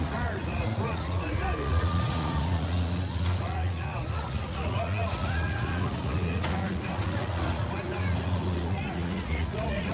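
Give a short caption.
Small four-cylinder and V6 demolition derby cars running and revving hard as they ram one another, with repeated collision impacts. A crowd of spectators is shouting and cheering close by throughout.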